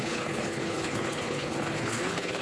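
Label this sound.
car engine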